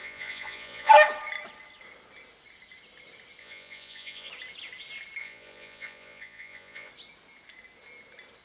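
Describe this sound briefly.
Beagle hound giving tongue on a hare trail.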